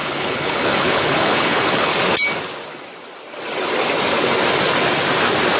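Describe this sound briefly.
Shallow stream running over stones, a steady rushing.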